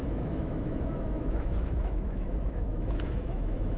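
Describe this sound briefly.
Jet airliner cabin noise during the landing rollout: a loud steady roar of engines and rushing air heard through the fuselage.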